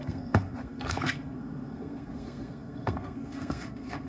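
Handling noise from a DCT470 transmission mechatronic unit (valve body) as it is turned over and set down on cardboard: a few light knocks and clicks of metal, the sharpest about half a second in.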